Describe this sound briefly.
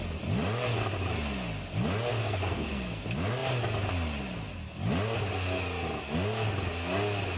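Porsche 911 Carrera 4S (991.1) 3.8-litre naturally aspirated flat-six revved from idle in sport mode, about eight quick blips that each rise and fall in pitch. It is heard at the tailpipes through the standard exhaust, without the Porsche Sports Exhaust fitted.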